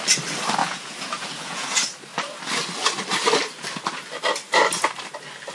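Irregular knocks, clicks and scrapes of a hand ice auger's metal parts being handled and fitted together.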